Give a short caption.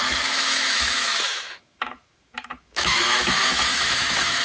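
Cordless power screwdriver backing screws out of the hinge brackets of a toilet seat lid.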